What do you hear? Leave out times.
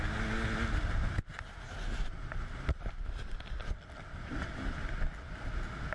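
KTM 300 EXC two-stroke dirt bike engine being ridden hard, its pitch rising and falling as the throttle is worked.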